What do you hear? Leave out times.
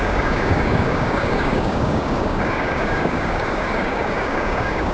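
Sea waves surging and washing over coastal rocks: a steady, dense rush of surf.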